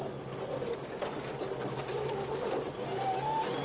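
Subaru Impreza rally car's engine running steadily at speed on a gravel stage, heard from inside the cabin with a constant rush of tyre and gravel noise and a few sharp knocks, about a second in and near three seconds.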